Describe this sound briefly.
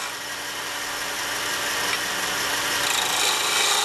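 Wood lathe running while a skew chisel shaves a spinning wooden pen blank for its final shaping, a steady rasping hiss of cutting over the lathe's low hum.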